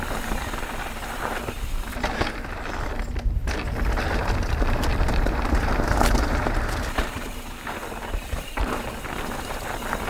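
Mountain bike riding down a dirt singletrack: tyres rolling and crunching over dirt and roots, with scattered clicks and rattles from the bike and a low wind rumble on the microphone.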